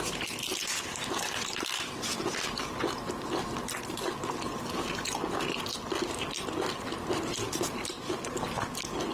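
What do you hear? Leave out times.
Raw soy-sauce-marinated shrimp being pulled apart and peeled by plastic-gloved hands: many small, sharp crackles and clicks of shell and flesh separating.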